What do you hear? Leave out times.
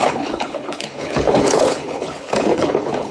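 Dishes washed by hand in a soapy stainless steel sink: rubber-gloved hands scrubbing ceramic plates, with irregular rubbing, small knocks and sloshing.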